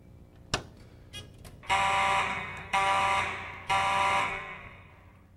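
A fire alarm pull station is pulled with a sharp click about half a second in. About one and a half seconds in, the building's wall-mounted fire alarm horn starts sounding a buzzy tone in three blasts of about a second each, the alarm signal set off by the pull station.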